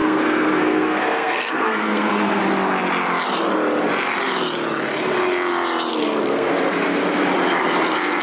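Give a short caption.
Engines of several racing trucks running hard in a pack, their pitch rising and falling several times as they race by and through the turns.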